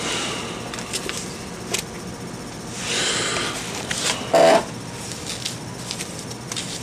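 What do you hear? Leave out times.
Handling noise: faint rustling and scraping as things are moved about at close range.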